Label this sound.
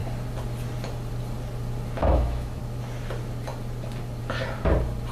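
hands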